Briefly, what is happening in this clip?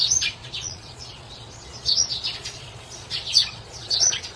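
Small birds chirping.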